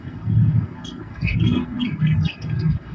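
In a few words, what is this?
bird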